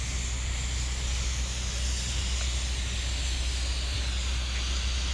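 Steady outdoor background noise: a continuous low rumble with an even hiss over it, and no break or single loud event.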